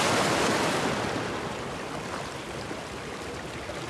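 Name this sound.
ocean waves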